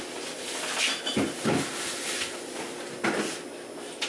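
Kitchen clatter from groceries being put away: a handful of separate knocks and bumps, with the fullest, lowest thud a little under two seconds in, over light rustling.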